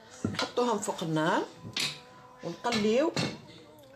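Mostly a woman's voice talking, with a few sharp clicks from a spatula knocking against a stainless steel pot as she pushes butter around it.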